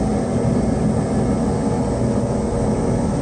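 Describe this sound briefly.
Sightseeing water bus engine running.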